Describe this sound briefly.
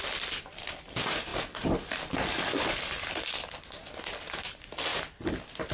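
Crinkling and rustling of gift packaging as hands rummage through the contents of a large red gift box, in short irregular crackles.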